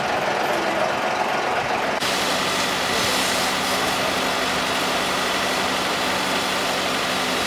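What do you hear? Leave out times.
Steady outdoor noise with an engine humming.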